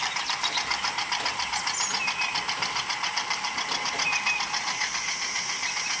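Small remote-control toy tractor driving over sand, giving a steady rapid chugging pulse of about eight beats a second.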